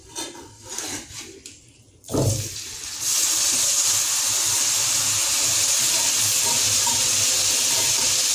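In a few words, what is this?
frying meat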